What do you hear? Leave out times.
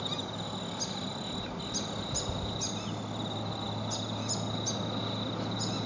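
Outdoor ambience of insects.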